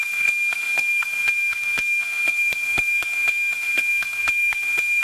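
NOAA-19 weather satellite's APT image signal, picked up by an RTL-SDR and demodulated to audio: a steady high tone with an even ticking of about four clicks a second, the sync pulses that mark each image line. The signal is clear and strong.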